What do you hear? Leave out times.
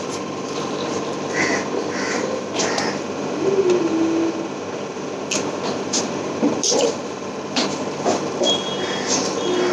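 Eating by hand: fingers squishing and mixing rice with vegetable curry on a plate, with mouth sounds of eating and a scatter of short, sharp clicks and a few louder bursts.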